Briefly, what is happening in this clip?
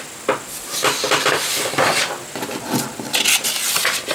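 Sheets of paper being handled and unfolded by hand, in a string of short, irregular rustles and soft taps.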